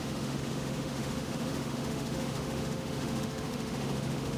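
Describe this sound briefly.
Robinson R44 helicopter in steady cruise, heard from inside the cabin with the doors off: the constant drone of its six-cylinder piston engine and rotors, with a steady low hum, under wind rushing past the open doorway.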